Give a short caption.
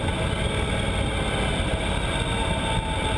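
Yamaha XT1200Z Super Ténéré parallel-twin engine running under way on an open road, its pitch rising and falling slowly as the revs change, under steady wind rush on the microphone.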